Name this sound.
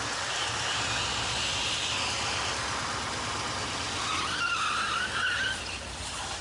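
engine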